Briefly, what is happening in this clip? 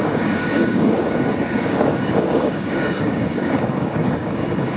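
New Holland TS115 tractor's diesel engine running steadily under load while it pulls a plough through the soil.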